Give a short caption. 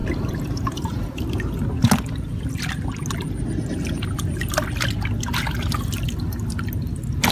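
Hands groping and splashing in shallow muddy water, with a trickling, sloshing sound and a few sharp knocks.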